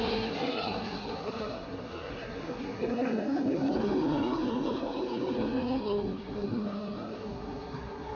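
City street traffic and rushing noise heard from a moving bike. About three seconds in, a vehicle's engine hum grows louder and holds a steady tone, then falls in pitch a little after six seconds as the vehicle passes.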